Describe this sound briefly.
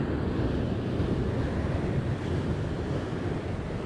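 Sea surf surging and breaking over a rock ledge.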